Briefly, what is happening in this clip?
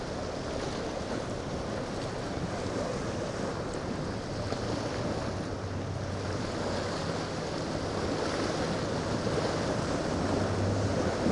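Rough surf and wind buffeting the microphone, a steady rushing wash of waves, with a faint low hum of boat engines coming and going underneath.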